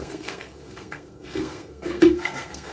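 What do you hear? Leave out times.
A black spatula stirring and tossing dried anchovies (dilis) in a wide frying pan: a steady run of short scraping and clacking strokes against the pan, with a few sharper knocks.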